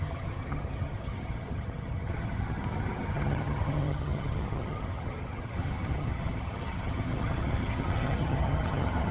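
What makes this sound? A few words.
bus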